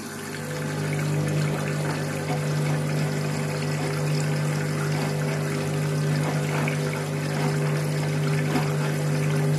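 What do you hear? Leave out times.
Candy front-loading washing machine topping up with water mid-wash: water running and splashing into the drum over a steady machine hum.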